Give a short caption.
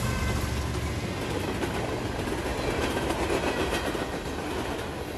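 Fast BNSF freight train passing up close.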